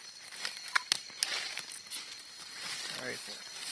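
Dry leaf litter and twigs rustling and crackling as a snake is set down in the undergrowth, with a couple of sharp snaps about a second in. A steady high insect drone continues behind.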